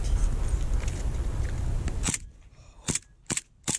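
Airsoft pistol firing four sharp shots: one about halfway through, then three more in quick succession near the end.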